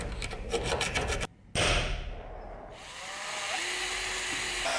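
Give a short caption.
Workshop metalworking sounds in quick edited cuts. A belt grinder runs steadily, and a file rasps in fast repeated strokes across an aluminium plate clamped in a bench vise.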